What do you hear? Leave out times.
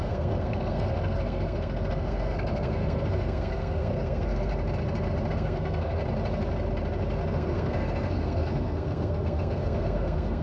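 Komatsu D39 crawler dozer's diesel engine running steadily under way, heard loud from the open operator's seat.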